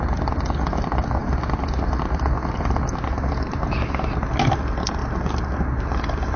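Water bong bubbling steadily as smoke is drawn through it, a continuous low gurgle, with a single sharp click about four and a half seconds in.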